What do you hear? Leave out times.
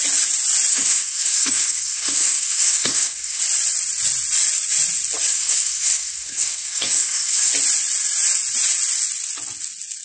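Thin wonton egg noodles sizzling in a little oil in a non-stick wok, stirred and tossed with a wooden spatula: a steady high hiss with frequent light scrapes and taps of the spatula on the pan.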